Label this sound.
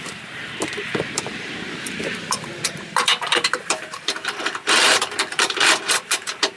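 clamp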